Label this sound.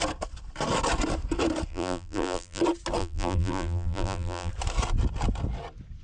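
cement scraping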